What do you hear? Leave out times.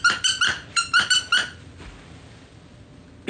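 Squeaker in a dog toy being squeezed rapidly.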